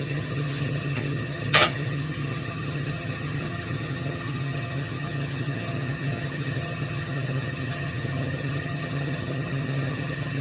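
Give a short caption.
Benchtop bandsaw running with a steady hum, with a couple of sharp knocks.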